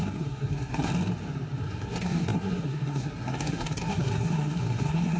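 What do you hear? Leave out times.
Jeep CJ's engine running at a fast idle with small blips of throttle.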